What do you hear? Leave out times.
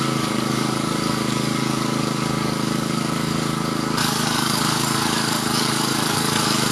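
Engine of a VARI single-axle walking tractor running steadily as it pulls a tine cultivator through the garden soil.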